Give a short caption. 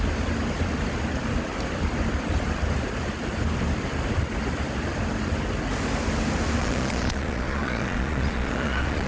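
Steady rushing noise with a gusting low rumble: wind buffeting the microphone over the flow of a shallow stream.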